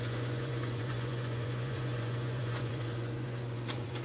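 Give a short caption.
Electric mixer grinder running steadily at full speed with a strong low hum, grinding mint, green chillies, tamarind and ice cubes into a paste. Scattered sharp clicks come from the ice and solids striking the steel jar.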